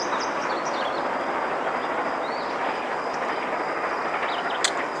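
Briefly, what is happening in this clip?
Rumble of a receding train fading slowly into the distance.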